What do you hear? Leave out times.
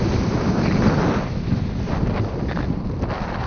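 Wind rushing over a GoPro action camera's microphone while descending a snowy slope, with the hiss of sliding on snow underneath. The noise is continuous and swells and dips.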